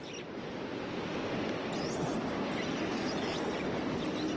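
Ocean surf breaking on rocks below, a steady rush of noise, with a few short, faint high chirps.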